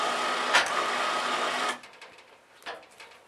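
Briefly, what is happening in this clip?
A cheap battery-powered electric winch lifting a log on tongs, its motor running in three separate runs.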